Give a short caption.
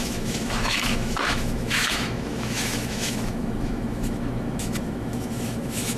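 Hands squeezing, rubbing and crumbling a heap of glittery chalky powder: soft crunches and swishes that come and go, with a few sharp snaps among them. A steady low hum sits underneath.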